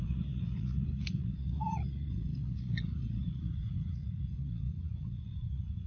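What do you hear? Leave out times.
A few short squeaky animal calls over a steady low rumble.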